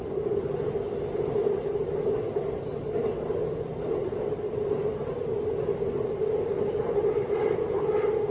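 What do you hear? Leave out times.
Seoul Subway Line 2 electric train running at speed, heard inside the passenger car: a steady rumble with a droning hum.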